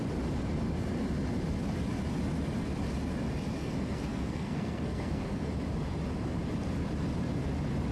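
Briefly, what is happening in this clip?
Steady low rumble of a moving vehicle, unbroken and even in level throughout.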